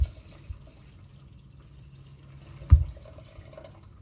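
Water trickling faintly into a Bimby (Thermomix) mixing bowl as it is measured out by weight, with a short knock just after the start and a louder thump about three seconds in.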